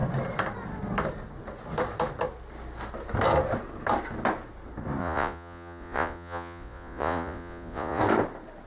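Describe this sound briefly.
Irregular knocks, clicks and clatter of things being moved and handled in a small wood-panelled room, with a few short louder bursts of clatter.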